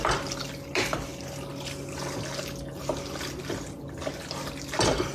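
Wooden spoon stirring penne pasta through thick Alfredo sauce in a stainless steel pot: faint wet squishing, with a few light knocks of the spoon against the pot.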